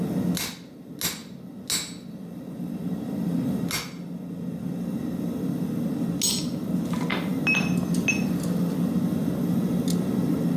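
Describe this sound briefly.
Hammer blows ringing on hot steel over a railroad-track anvil.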